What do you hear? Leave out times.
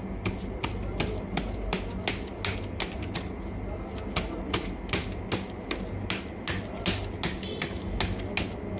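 A deck of oracle cards being shuffled in the hands.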